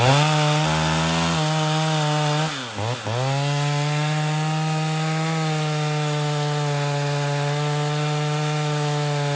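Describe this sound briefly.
Ported Homelite Super XL Auto two-stroke chainsaw cutting a log at full throttle.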